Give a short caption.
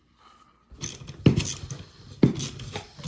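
Hands working small metal hardware on a plastic fuel-pump top hat, fitting wire terminals over its power studs.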